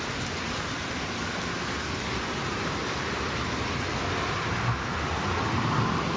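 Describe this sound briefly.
Steady, even hiss of noise like rain. It swells somewhat.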